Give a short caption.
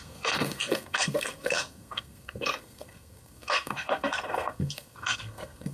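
Slime being kneaded, folded and stretched by hand, giving irregular wet squishes and crackles. The crackles come in two spells.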